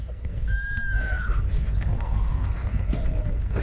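Animal calls outdoors: a high, steady whistle-like call lasting almost a second about a second in, then fainter, lower arching calls later on.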